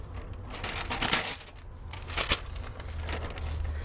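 A sheet of lined notebook paper rustling and crinkling as it is picked up and handled, densest about a second in, with a sharp crackle about two and a half seconds in.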